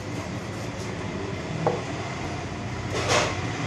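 A heavy knife blade striking a wooden chopping block once, about two seconds in, over a steady low rumble. Near the end there is a short scraping rush as a shark carcass is moved across the block.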